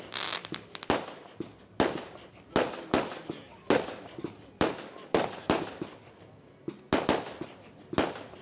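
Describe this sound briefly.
Fireworks going off in a rapid string of sharp bangs.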